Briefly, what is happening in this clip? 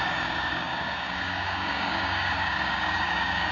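Xaircraft 600 v2 quadcopter's electric motors and propellers running in flight, heard up close from a camera on one of its arms.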